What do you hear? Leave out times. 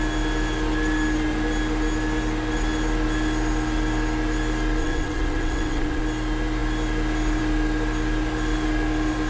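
Front-end wheel loader's diesel engine heard from inside the cab, running at steady high revs while driving.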